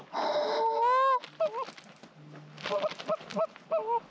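Canada goose honks and clucks: one loud, drawn-out honk that rises in pitch about a second in, then a series of short clucking notes.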